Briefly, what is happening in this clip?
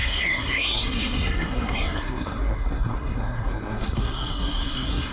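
Outdoor ambience of songbirds chirping and singing in short phrases, over a steady high-pitched pulsing insect-like buzz and a low rumble.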